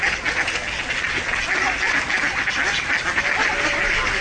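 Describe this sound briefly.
Waterfowl calling.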